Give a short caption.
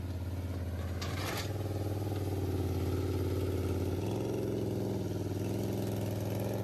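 ATV engine running as it pushes snow with a front-mounted plough blade.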